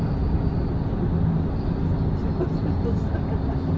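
Steady low rumble of a coach bus in motion, heard from inside the cabin, with a faint steady hum over it. It starts suddenly after silence.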